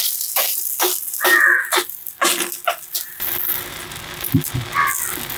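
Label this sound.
sizzling pan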